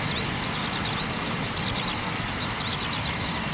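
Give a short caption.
Boeing 767's two turbofan engines running at taxi idle: a steady low rumble with a steady high tone, slowly growing louder as the jet taxis closer. Rapid high chirping runs over it throughout.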